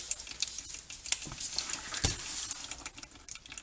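A thin stream of gear oil running from the open drain plug hole of a VW 02J five-speed manual transmission into a catch container, with a light, irregular patter of small splashes.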